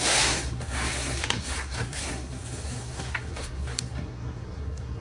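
Cardboard box flaps and paper rustling as a shipping box is opened and its paperwork handled, loudest in the first second, then softer rustling with a few small taps.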